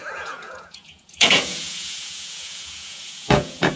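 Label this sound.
frying meat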